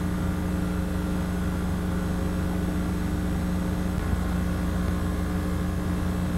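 Steady electrical hum with a constant hiss behind it, and no other sound.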